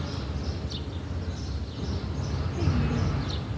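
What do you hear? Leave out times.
Garden ambience: small birds chirping on and off over a steady low rumble, with scattered sharp clicks.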